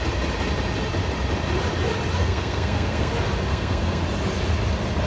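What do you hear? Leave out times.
Freight cars of a manifest train rolling past, a steady, even noise of steel wheels on the rails that holds level throughout.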